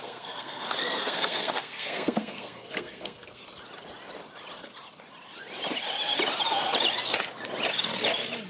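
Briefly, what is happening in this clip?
Radio-controlled monster trucks racing over dirt: their electric motors and gearboxes whine in rising and falling surges as the trucks accelerate.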